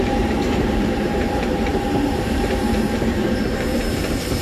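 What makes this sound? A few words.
freight train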